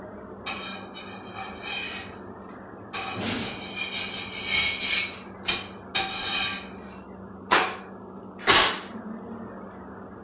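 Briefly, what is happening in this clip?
Rolling out and cooking rotis: a wooden rolling pin rolling, scraping and knocking on a board, with a roti handled on the hot tawa. Several short scrapes and clacks come in a loose run.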